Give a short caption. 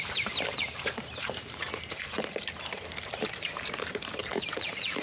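Kunekune pigs eating feed from a pan.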